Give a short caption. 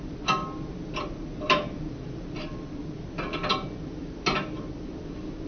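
A wrench clicking and clinking against the steel nuts of a U-bolt as they are tightened onto a pole-mounting bracket, alternating between the two bolts.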